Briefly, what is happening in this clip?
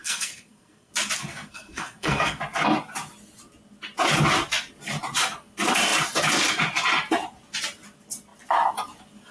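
Rummaging through kitchen cupboards for a bowl: dishes and plastic containers clattering and knocking in a string of short, separate bursts.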